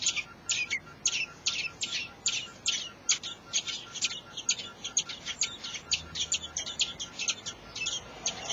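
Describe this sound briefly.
Common blackbird nestlings begging.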